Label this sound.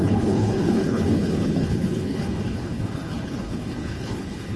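roller coaster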